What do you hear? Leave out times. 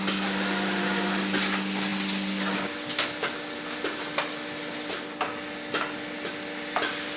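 Automatic CNC circuit-board scoring machine running.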